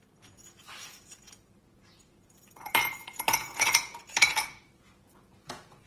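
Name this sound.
ice in glass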